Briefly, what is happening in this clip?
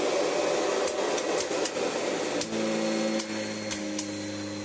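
Kirby Generation 3 upright vacuum running as it is pushed over a concrete floor, with a few sharp clicks.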